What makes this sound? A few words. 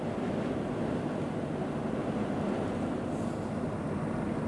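car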